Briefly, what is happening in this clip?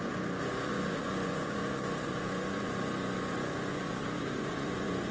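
A small engine running steadily at a constant pitch, with a thin steady whine above it.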